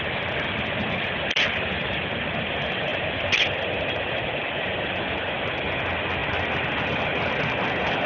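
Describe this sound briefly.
Freight train cars rolling past, a steady rumble that slowly grows louder.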